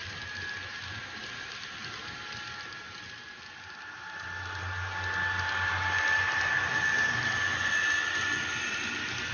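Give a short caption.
Fleischmann N-scale DB class 1600 (ex-NS 1600) electric locomotive model with DCC sound, its decoder playing a steady electric-locomotive whine through the model's small speaker over the light rattle of tank wagons rolling on the track.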